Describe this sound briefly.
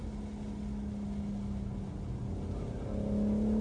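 A 2023 BMW M3 Competition's twin-turbo inline-six at speed on a race track. Its pitch climbs and drops several times as the car accelerates and lifts.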